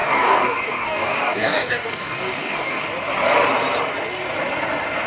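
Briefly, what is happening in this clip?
Steady rushing noise of a fire hose jet with a thin, steady whine throughout, under several people's voices.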